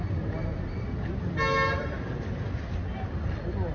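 A vehicle horn gives one short, steady toot about one and a half seconds in, over the low rumble of street traffic and crowd chatter.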